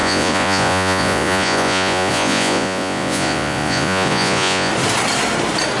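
Sheet-metal forming press running in a workshop with a steady low hum, over which stainless steel sink bowls clank as they are loaded into and pulled out of the die. There are a few sharp metal knocks, the loudest nearly two and a half seconds in, and the low hum stops about two-thirds of the way through.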